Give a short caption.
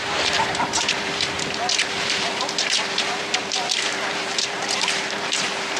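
A pack of cross-country skiers skating past on groomed snow: skis scraping and poles planting in many quick, irregular clicks and crunches. A faint steady hum runs underneath.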